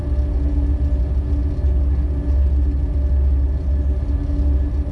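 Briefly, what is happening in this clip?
Electric locomotive running under way.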